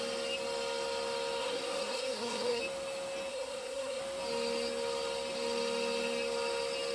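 CNC router spindle whining steadily as its bit mills maze channels into a wood panel. The cutting sound shifts every couple of seconds as the bit changes direction and load.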